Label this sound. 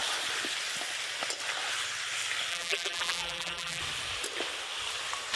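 frying chicken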